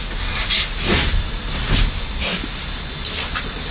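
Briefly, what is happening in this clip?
Scattered knocks and rustling as a person moves about inside a small wooden treehouse.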